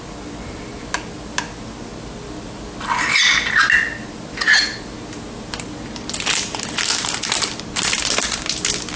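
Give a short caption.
A metal spoon clinking and scraping against a stainless measuring cup and a glass mixing bowl as Dijon mustard is scooped out.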